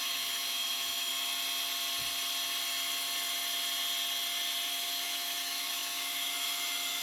Sound effects > Objects / House appliances
TOOLPowr-Samsung Galaxy Smartphone, CU Circular Saw, Start, Run, Stop Nicholas Judy TDC
A circular saw starting, running and stopping.